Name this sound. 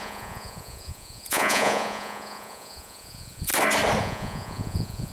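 revolver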